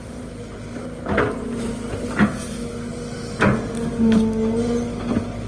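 Hydraulic excavator digging out a tree stump: the engine and hydraulic pump run with a steady whine that swells briefly about two-thirds in as it works under load. The steel bucket gives about five sharp clanks and knocks as it bites into the ground.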